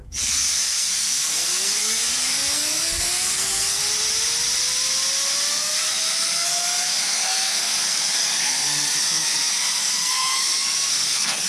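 Compressed-air blow gun blasting a loud steady hiss onto a ball bearing and spinning it up. The bearing's whine rises steadily in pitch for about ten seconds as it speeds up. The air cuts off suddenly near the end.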